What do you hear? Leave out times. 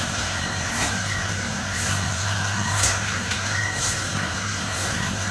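Large motorized office window blinds running with a steady motor hum.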